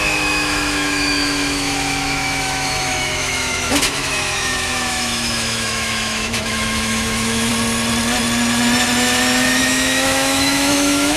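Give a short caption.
Porsche race car engine heard from inside the cockpit at racing speed.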